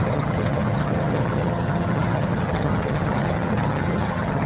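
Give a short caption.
Rice combine harvester running steadily while cutting and threshing the crop: a loud, even engine drone mixed with the rattle of the header and threshing drum.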